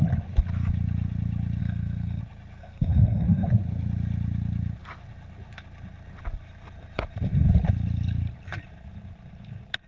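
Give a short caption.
A diver breathing through a regulator underwater.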